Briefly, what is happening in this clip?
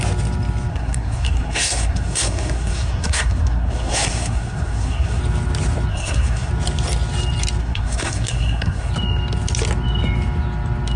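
Scattered clicks and rustles of wires and spade terminals being handled and pulled off the compressor circuit, over a faint steady hum.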